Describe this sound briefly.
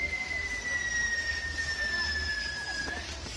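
Fireworks on a pyrotechnic castle wheel burning, with a steady loud hiss of spark-throwing fountains.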